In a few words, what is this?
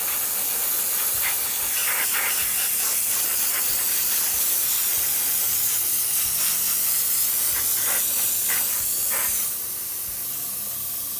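paint sprayer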